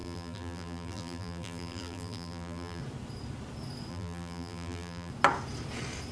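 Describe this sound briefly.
Fragrance oil being poured and whisked into cold-process soap batter in a glass bowl, with a few faint clicks over a steady low room hum.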